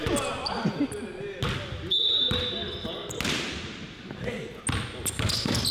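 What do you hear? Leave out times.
A basketball being dribbled on a hardwood gym court, bouncing in quick runs, with voices around it.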